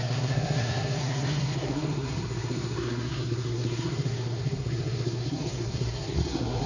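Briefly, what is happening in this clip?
EMD F40PH-3 diesel locomotive working under power as it moves off, its engine running with a steady low throb.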